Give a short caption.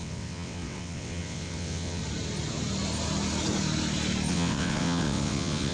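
A vehicle engine running.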